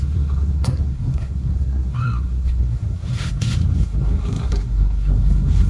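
A cat purring steadily, with one short kitten mew about two seconds in and a few soft clicks of kittens scuffling on blankets.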